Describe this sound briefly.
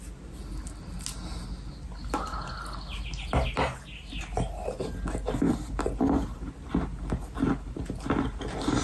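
Crunchy bites and chewing of a dry baked clay cookie made from yellow sandy clay dipped in clay paste.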